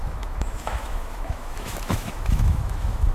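A few light steps and knocks on the forest floor over a low, steady rumble, as a disc golfer follows through after an approach throw.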